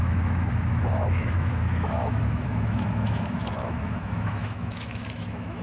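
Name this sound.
chicken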